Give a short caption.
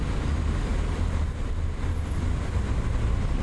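Strong storm wind blowing across the microphone: a loud, steady rumble with no breaks.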